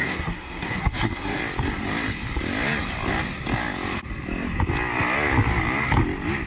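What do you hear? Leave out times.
Off-road dirt bike engine revving up and down continuously as it is ridden hard along a twisting woods trail, with frequent knocks and rattles from the bike hitting rough ground.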